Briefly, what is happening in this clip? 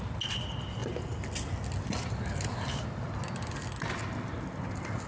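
BMX bike on concrete.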